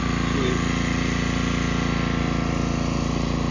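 An engine running steadily at a constant speed, an even low drone with no change in pitch.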